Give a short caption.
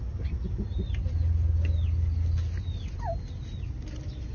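Chickens clucking, with many short high falling squeaks scattered throughout, over a low rumble of wind buffeting the microphone.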